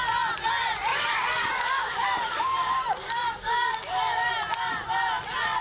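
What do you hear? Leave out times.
A crowd of children shouting and shrieking together, a continuous loud mass of overlapping young voices.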